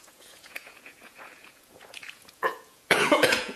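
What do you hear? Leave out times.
A man eating extremely spicy noodles, chewing and slurping, breaking into repeated sharp coughs and throat clearing from the heat.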